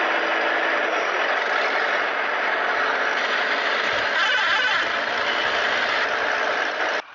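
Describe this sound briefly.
Plastic toy dump truck loaded with soil being pushed over dry dirt, its wheels crunching and rattling loudly.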